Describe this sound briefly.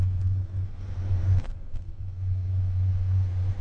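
Steady low rumble of a passenger train carriage running at speed, heard from inside the coach.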